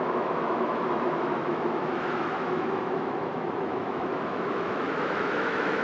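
Steady relaxation noise: an even, unbroken hiss centred in the middle range, its tone drifting slowly.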